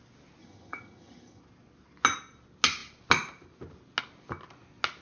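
A baby bangs a plastic spoon down on a high chair tray over and over: about eight sharp knocks at an uneven pace, beginning about half a second in.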